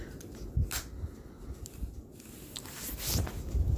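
Handling noise of a flip phone and the phone-held camera: one sharp click about a second in, then soft rustling and low bumps near the end.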